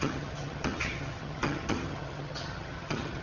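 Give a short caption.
Stylus or pen tapping on the glass of an interactive touchscreen display while numbers are written: about ten sharp, irregularly spaced clicks.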